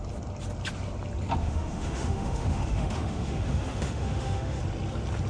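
Steady low rumble and hiss aboard a boat on the water, with a couple of faint short clicks about half a second in.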